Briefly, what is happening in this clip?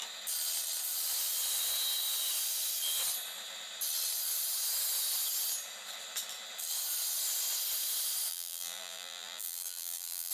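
A saw cutting through wood, cutting a cross shape out of a board.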